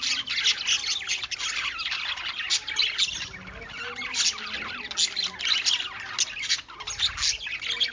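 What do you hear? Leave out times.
A flock of budgerigars chattering, chirping and squawking all at once in a dense, continuous mix of short calls.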